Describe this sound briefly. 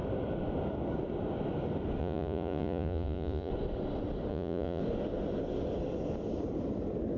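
LNER A4 streamlined steam locomotive hauling a passenger train, its sound growing louder as it approaches.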